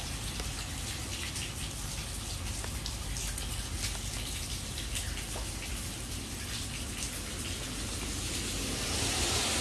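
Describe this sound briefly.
Steady hiss and patter of water falling on the lawn.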